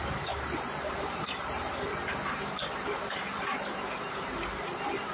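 Fingers scraping and gathering cooked rice on a stainless steel plate, with several sharp clicks and taps on the metal, over a steady high-pitched background whine.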